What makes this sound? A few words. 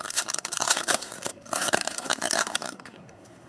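foil wrapper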